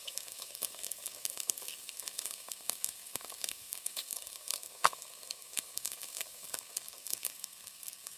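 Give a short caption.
Bacon sizzling in a frying pan: a steady hiss of hot fat with frequent sharp pops and crackles.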